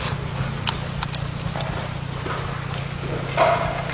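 Stage room tone with a steady low hum and scattered small clicks and knocks as French horns are handled and raised into playing position, with one brief louder sound about three and a half seconds in; no playing yet.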